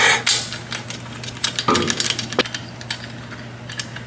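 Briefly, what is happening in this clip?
Scattered metallic clinks and clicks, in a few short clusters, as a socket wrench works the front spark plug out of a Harley-Davidson Twin Cam 103 engine.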